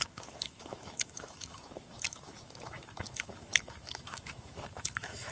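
A person quietly chewing a mouthful of rice and chili-fried eel, with soft, irregular wet mouth clicks.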